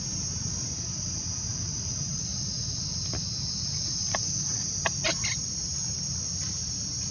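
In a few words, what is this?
insects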